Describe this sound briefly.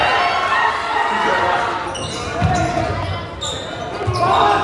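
Basketball being dribbled on a hardwood gym floor, with voices of players and spectators echoing in the hall.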